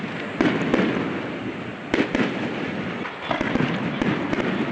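Aerial firework shells bursting overhead: a string of sharp bangs, a few a second at times, over a continuous noisy background.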